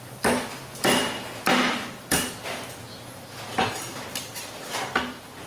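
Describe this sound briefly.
Meat cleaver chopping cooked meat on a thick round wooden chopping board: a series of sharp knocks at uneven intervals.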